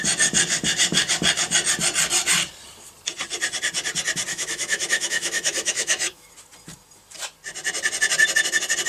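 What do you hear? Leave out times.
Flat hand file rasping back and forth across the neck of a steel CO2 cartridge held in a vise: three runs of quick strokes.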